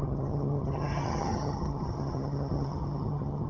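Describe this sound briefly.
Steady low rumble of a boat's engine running under way at sea.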